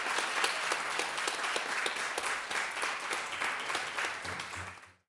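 Audience applauding, a dense patter of many hands clapping that fades out and stops about four and a half seconds in.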